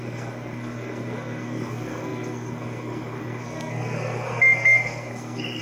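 Built-in microwave oven running with a steady low hum. Two short high beeps sound close together near the end.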